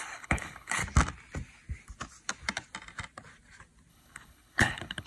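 Plastic Blu-ray/DVD case being handled and opened: a run of small clicks and taps, with two louder clacks near the end.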